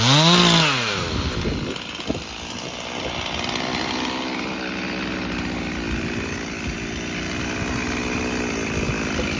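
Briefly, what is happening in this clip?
Stihl MS 362 C two-stroke chainsaw, running on a dull, stretched chain.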